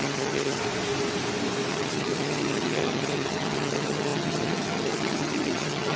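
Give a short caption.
Fast-flowing floodwater rushing through a street: a loud, steady rush of water.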